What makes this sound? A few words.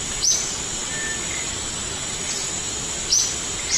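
birds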